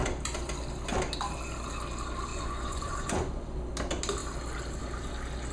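Refrigerator door water dispenser running steadily into a plastic cup held up under it, with a few small clicks along the way.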